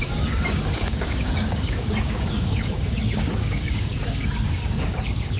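Chickens clucking in short, scattered calls over a steady low rumble.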